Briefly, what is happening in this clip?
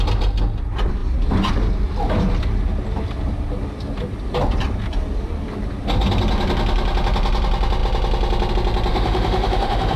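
Excavator-mounted hydraulic breaker hammering rock in rapid repeated blows over the running diesel engine, heard from inside the cab.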